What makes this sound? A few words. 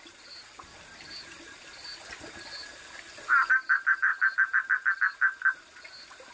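frog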